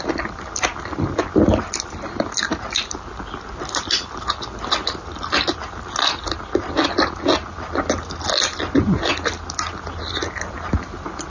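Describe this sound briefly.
Close-miked eating sounds of a person biting and chewing curry-coated asparagus spears: sharp, irregular crunches and wet chewing clicks.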